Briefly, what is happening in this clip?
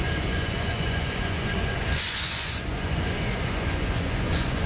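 Union Pacific freight train's gondola cars rolling past, a steady loud rumble of wheels on rail.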